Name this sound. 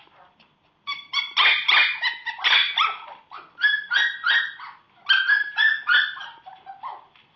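dog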